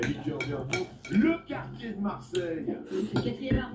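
Cutlery and ceramic dishes clinking during a meal: a series of separate clicks against a plate, with one louder knock near the end.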